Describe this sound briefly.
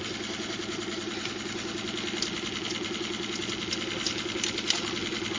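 Small outboard motor running steadily at idle, a fast even chugging, with a couple of brief sharp clicks over it.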